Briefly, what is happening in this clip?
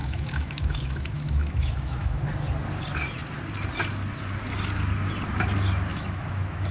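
Muscovy ducks dabbling in wet mud.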